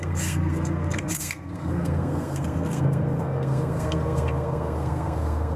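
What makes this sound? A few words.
awning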